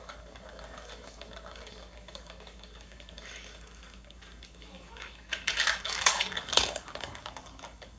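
A marble rolling through a marble run built from plastic magnetic tiles, rattling along the tracks, with a burst of clattering clicks about five to seven seconds in.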